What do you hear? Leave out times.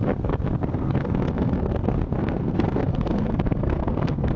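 Wind buffeting the microphone of a camera mounted on the outside of a moving car, over the low rumble of the car on the road.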